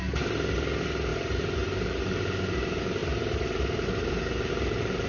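A motor-driven machine starts about a third of a second in and runs steadily at an even speed, with a fast, even pulse.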